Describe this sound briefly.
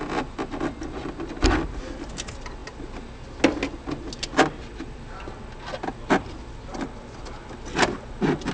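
Braided stainless steel hose being handled and fed through an engine bay, with irregular clicks, rattles and knocks as it scrapes and bumps against engine parts.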